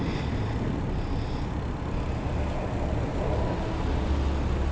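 Wind buffeting a clip-on microphone on a moving bicycle, a steady low rumble with road noise, growing stronger about four seconds in.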